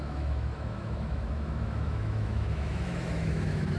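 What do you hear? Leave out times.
Street traffic: a steady rumble of passing car and motorbike engines and tyres.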